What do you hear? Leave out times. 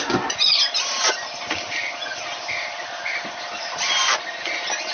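Cordless drill-driver running in short bursts as it drives screws into a wooden speaker panel.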